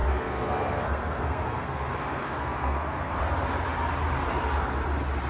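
Steady low rumble under an even noisy hiss, with no distinct events.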